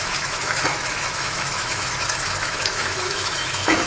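Thick masala gravy bubbling and sizzling in oil in a kadhai on a gas flame, with a few small pops about half a second in and near the end. The oil has separated from the masala, the sign that it is cooked through.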